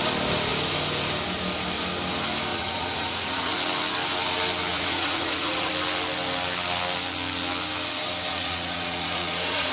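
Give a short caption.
Devil 380 radio-controlled helicopter hovering, a steady whine of its motor and spinning rotors.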